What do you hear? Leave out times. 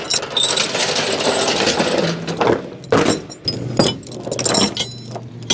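Steel tie-down chain rattling and clinking in irregular bursts as it is handled, pulled through a D-ring and dragged across a wooden trailer deck.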